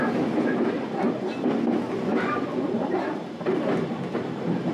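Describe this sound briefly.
Running sound inside a JR Kyushu 415 series 1500 subseries electric train's motor car: a steady rumble under the floor, with wheels clicking over rail joints.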